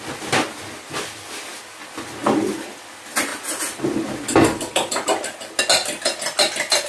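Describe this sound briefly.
A few separate clinks and knocks.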